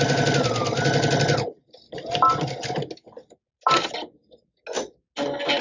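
Electric sewing machine stitching fast through folded denim: a steady run of a little under two seconds, its motor pitch dipping briefly, then several short spurts of stitching.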